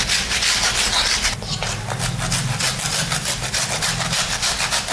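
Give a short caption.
Raw potato being grated on a flat stainless-steel hand grater.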